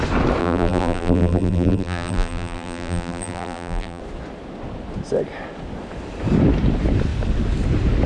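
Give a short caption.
Specialized Kenevo SL mountain bike riding fast down rocky dirt singletrack: tyres crunching over stones and the bike rattling and knocking over bumps, with wind buffeting the microphone.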